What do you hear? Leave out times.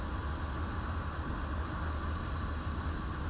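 Rental go-kart engine running hard through a lap, its pitch dipping and climbing with the kart's speed through the corners, over a heavy low rumble of wind on the onboard microphone.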